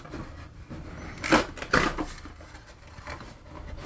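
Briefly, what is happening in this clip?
Cardboard K-Cup box being torn open along its perforated, pod-shaped punch-out panel.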